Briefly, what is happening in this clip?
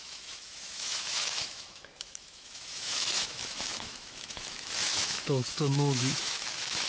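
Dry grass and fallen leaves rustling and crackling as the mushroom picker pushes through and crouches at ground level.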